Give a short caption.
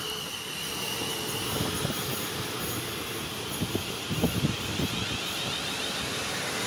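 South Western Railway Class 450 Desiro electric multiple unit running along the platform.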